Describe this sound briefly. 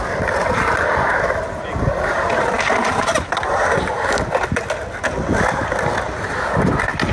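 Skateboard wheels rolling over a concrete bowl's transitions, broken by several sharp clacks and scrapes as the board and trucks hit and work along the coping.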